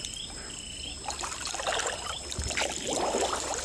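Water splashing and sloshing in irregular bursts as a gill net is hauled by hand through shallow water, growing louder after about a second.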